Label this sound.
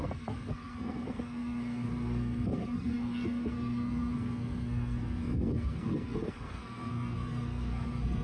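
motor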